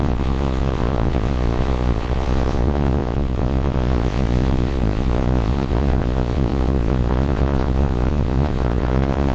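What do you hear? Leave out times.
Passenger train running at speed, heard from on board: a loud, steady rush of wheel-and-rail noise with wind buffeting the microphone.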